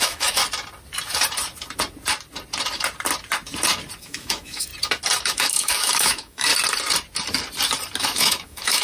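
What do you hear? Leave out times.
Hard plastic parts of a Transformers Authentics Optimus Prime action figure clicking and clacking as it is twisted, folded and snapped between modes by hand, in irregular runs of clicks with short pauses.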